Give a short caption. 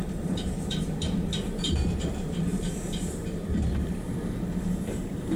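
Railway passenger carriage rolling slowly, a steady low rumble, during the wheel change at the gauge border.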